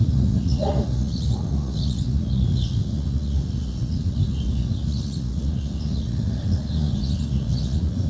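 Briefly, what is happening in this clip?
Background birdsong: many short, high chirps from small birds come and go over a steady low hum.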